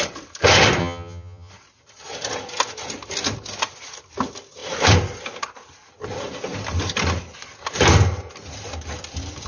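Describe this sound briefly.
Flat steel coil spring of a roller-shutter pulley scraping and rubbing against the metal drum as it is wound in by hand, in irregular bursts with a few sharper clacks.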